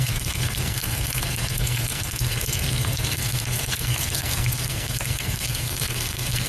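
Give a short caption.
Falling snow pattering: a dense, irregular run of fine ticks and crackles, with a faint steady low hum underneath.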